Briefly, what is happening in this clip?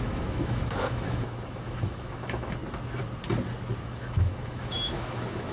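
Scattered small clicks, taps and rustles of fingers handling an LCD panel's ribbon-cable connector and circuit board while reseating the connector, over a steady low hum.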